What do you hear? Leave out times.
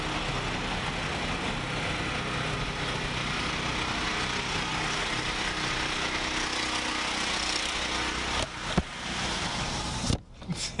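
Steady road and tyre noise of a car driving on wet streets, heard from inside the car.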